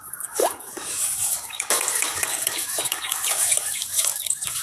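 Light rustling with a run of sharp crackling clicks from about two seconds in, as of grass and leaves being handled, and a short rising squeak about half a second in.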